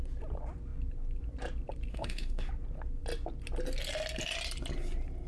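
A person gulping and swallowing a drink from a glass: a run of small wet clicks, then a breathy exhale. A single sharp knock comes near the end.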